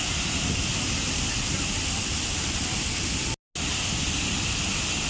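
Large waterfall pouring into its plunge pool, a loud, steady rush of falling water. The sound cuts out to silence for a split second just before three and a half seconds in, then resumes unchanged.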